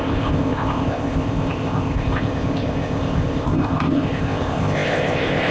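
New Holland T7 tractor's diesel engine running steadily, heard from inside the cab, with two short clicks about three and a half seconds in. Near the end the engine sound grows rougher and a little louder as the plough goes into the ground and loads it.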